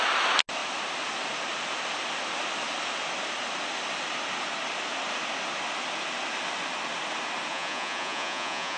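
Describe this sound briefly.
Mountain stream rushing and cascading over rocks, a steady loud rush of water.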